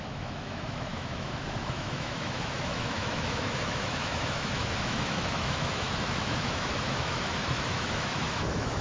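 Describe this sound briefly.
Waterfall pouring over rock into a gorge.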